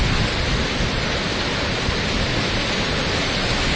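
Steady, even rush of tornado wind and rain.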